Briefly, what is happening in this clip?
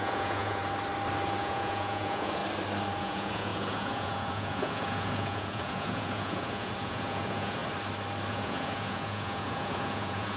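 Fish-feed mill machinery running steadily: a low electric-motor hum under a loud, even rushing noise, with a faint steady whine.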